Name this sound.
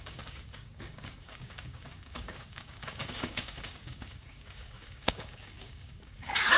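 puppy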